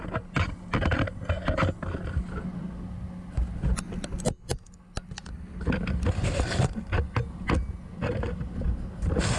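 Irregular metal clanks, knocks and scrapes of steel pieces being handled on a steel workbench, over a steady low hum.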